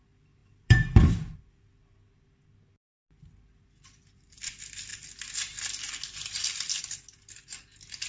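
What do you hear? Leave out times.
Kitchen prep handling on a stainless steel counter: scattered knocks, clinks and rustles of a knife, a tin, a plastic bowl and a plastic bag.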